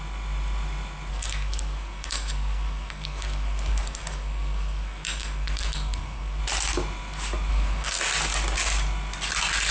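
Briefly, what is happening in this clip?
Scattered light clicks and taps of a measuring cup against a mixing bowl and metal muffin tin as batter is scooped and poured into paper cases.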